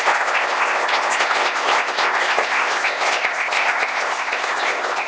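Audience applauding: dense, steady clapping from a room full of people, which cuts off suddenly near the end.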